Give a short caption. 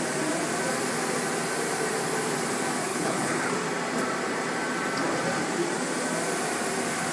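2005 Fortune VTurn 26 II CNC lathe running: a steady machine whir, with motor tones that rise and fall in pitch several times as the machine moves.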